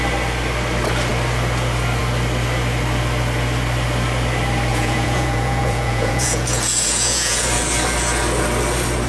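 Corded electric hair clipper with a number 8 guard humming steadily, with a louder rasping stretch about six seconds in as it cuts through the hair on top of the head.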